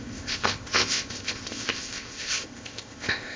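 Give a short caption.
Stiff cardstock pages and flaps of a handmade album being handled and folded open, giving a scatter of light, irregular paper rustles and taps over a faint steady hum.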